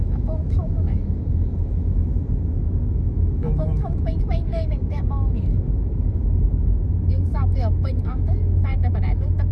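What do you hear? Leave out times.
Steady low rumble of a car driving along a paved road, with people talking on and off over it.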